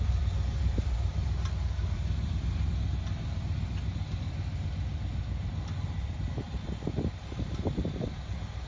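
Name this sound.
car engine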